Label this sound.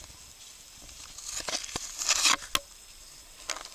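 leaf litter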